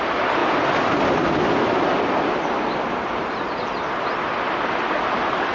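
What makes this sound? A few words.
ambient noise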